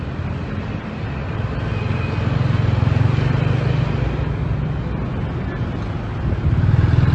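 A motor vehicle's engine running close by over general city street traffic noise, louder from about two and a half seconds in and again near the end.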